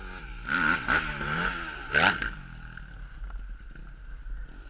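Dirt bike engine running, blipped twice as the bike is turned round: a longer rev about a second in and a short sharp one about two seconds in.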